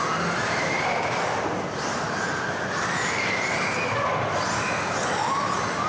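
Electric motors of several 1:10 off-road RC buggies whining, with overlapping pitches that rise and fall as the cars accelerate and brake around the track.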